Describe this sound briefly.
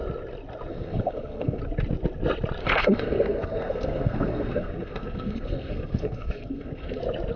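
Fast-flowing mountain stream gurgling and splashing close to the microphone as a person moves through the water.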